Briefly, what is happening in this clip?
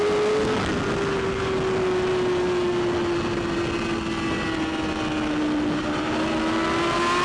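BMW S1000RR superbike's inline-four engine at high revs at race pace.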